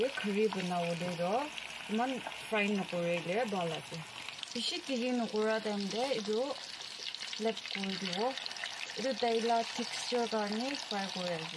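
Rohu fish pieces frying in hot oil in a non-stick pan, a steady sizzle. In the second half a utensil turning the pieces adds light scrapes and clicks. A voice speaks over the frying throughout.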